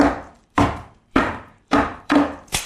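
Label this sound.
knocks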